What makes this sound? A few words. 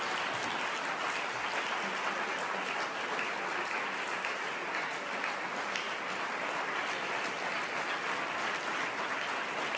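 audience applause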